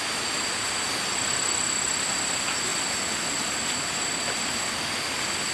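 Steady rush of flowing water from a nearby stream and waterfall, an even noise that holds unchanged, with a thin steady high whine over it.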